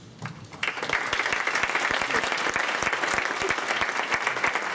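Audience applauding, starting about a second in: many hands clapping irregularly and densely.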